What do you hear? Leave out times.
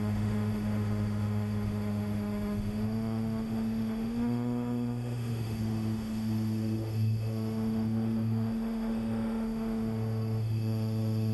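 Motor and propeller of a styrofoam model airplane, heard close up from its onboard camera.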